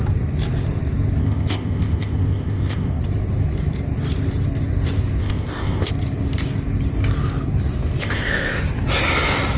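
Steady low outdoor rumble with scattered light clicks and taps. A short rush of hiss comes about nine seconds in.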